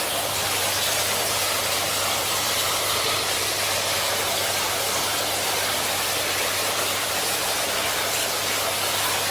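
Aquarium pump and aeration running: a steady rush of moving, bubbling water with a constant low electrical hum.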